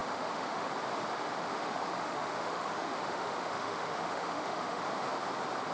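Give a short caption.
Torrential rain pouring down in a loud, steady, unbroken hiss.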